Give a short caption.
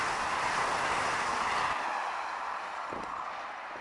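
Vande Bharat (Train 18) electric trainset sounding its horn in a series of about five blasts as it approaches, the last short and loud.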